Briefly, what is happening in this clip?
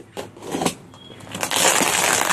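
Packing tape and cardboard tearing and crinkling as a taped parcel is slit with a box cutter and peeled open by hand. It comes in irregular bursts.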